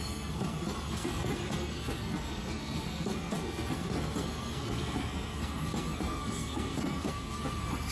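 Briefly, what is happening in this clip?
Two coupled Northern class 331 electric multiple units passing a platform, their wheels clicking repeatedly over the rail joints.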